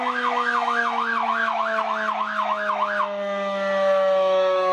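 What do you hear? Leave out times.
Fire engine sirens sounding together: a rapid yelping warble over a steady siren wail.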